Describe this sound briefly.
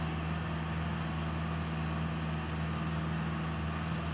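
Engine of a jeep running steadily as it drives along a paved road, heard from on board, with a constant low hum and road noise.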